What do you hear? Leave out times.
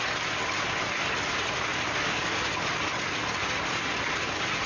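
Small drum concrete mixer driven by a petrol engine, running steadily as its drum turns and tumbles a dry mix of sand and gravel.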